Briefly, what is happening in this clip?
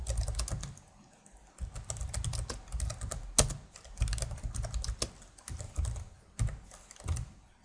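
Computer keyboard typing in quick runs of keystrokes with short pauses between them, with a few sharper, louder single key strikes.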